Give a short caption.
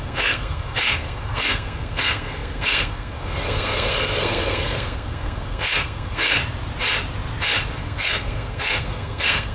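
A woman breathing through her nose in a seven-count breathing exercise.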